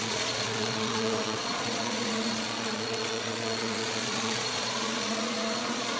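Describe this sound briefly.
Bagless upright vacuum cleaner running steadily over carpet, sucking up fine dirt with a light crunch.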